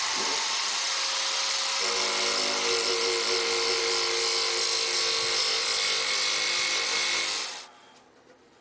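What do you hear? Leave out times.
Corded electric drill with a sanding disc running steadily against a wooden cabin frame.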